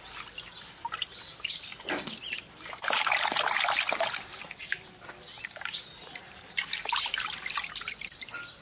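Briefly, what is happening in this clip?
Water sloshing and pouring as hands wash pieces of catfish head in a clay pot.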